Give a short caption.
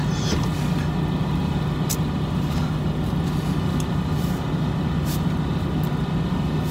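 Steady low hum of a vehicle idling, heard from inside the cab, with a few faint sharp clicks scattered through it.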